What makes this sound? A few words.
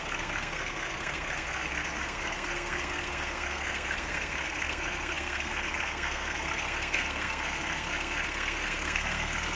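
wheel loader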